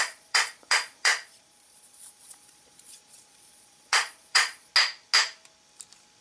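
Light hammer taps driving the planet gear pins of a pull gear speed reducer into their carrier plate: five quick taps, a pause of about three seconds, then four more, each with a faint brief metallic ring.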